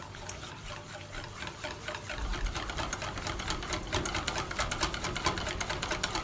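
Wire balloon whisk beating a thick batter in a stainless steel bowl: rapid, rhythmic clicking as the wires strike the bowl's sides, with a wet stirring sound, getting faster and louder about two and a half seconds in.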